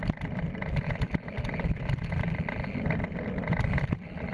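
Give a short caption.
Wind buffeting the microphone at speed, with the rattle and clatter of a bicycle rolling fast over a dirt trail.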